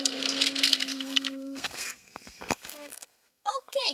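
A person holds a long, steady hummed note as a vocal train sound, over the rattle of wooden toy train cars rolling on wooden track. The note stops about two seconds in and is followed by a few light clicks and a short falling vocal sound near the end.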